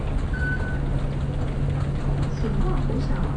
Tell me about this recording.
walking into the MRT station, Sony PCM D50 + Soundman OKM II